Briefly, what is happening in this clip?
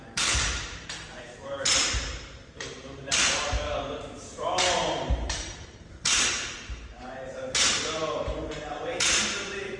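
Barbell with bumper plates and a kettlebell set down on a rubber gym floor over and over during high pulls.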